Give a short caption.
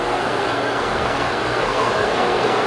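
Tschudin HTG 310 universal cylindrical grinder running, a steady mechanical hum with its table traversing.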